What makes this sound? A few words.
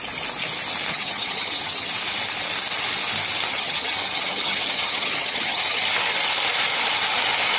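frying oil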